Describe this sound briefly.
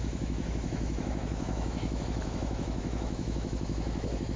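An engine runs steadily at idle close by, with an even low pulse, while a pressure washer sprays water over motorcycles, adding a constant hiss.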